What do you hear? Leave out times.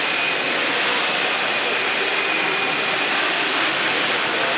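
Steady loud hiss of factory machinery running, with a faint high-pitched whine held through it.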